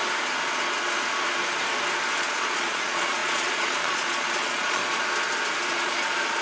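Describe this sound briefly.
Yanmar YT333 tractor's diesel engine and drivetrain running under way, heard from inside the cab, with several steady whining tones.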